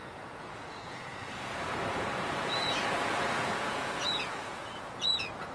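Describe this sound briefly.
Beach ambience: surf washing in a steady hiss that swells and eases.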